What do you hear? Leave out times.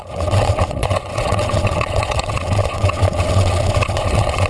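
Mountain bike riding fast down a dirt trail: loud, steady wind rush on the bike-mounted camera's microphone, with tyres rolling over the dirt and the bike rattling over rough ground in dense small knocks.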